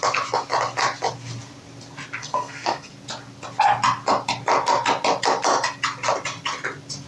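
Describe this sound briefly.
Hair dye being stirred in a plastic mixing bowl.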